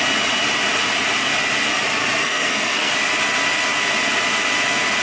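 Food processor motor running at full speed, its blade churning soaked dates, butter and rice malt syrup into a smooth batter: a steady whine over a hiss.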